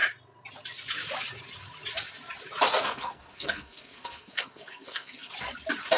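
Tap water running into a kitchen sink while dishes are washed by hand, starting about half a second in, with clinks and knocks of dishes and utensils knocking together.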